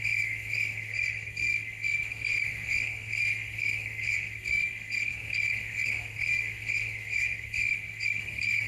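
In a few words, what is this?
cricket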